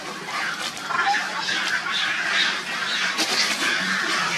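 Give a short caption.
Dry leaf litter rustling and crackling as macaques move about on it, with short high squeaks and chirps scattered through.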